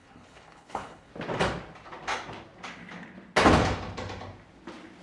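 A door shutting with a slam about three and a half seconds in, after a few lighter thuds.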